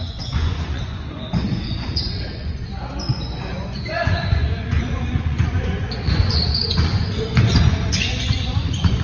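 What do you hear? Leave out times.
A basketball bouncing on a hardwood gym floor during play, mixed with players' shouting voices, all echoing in a large gym.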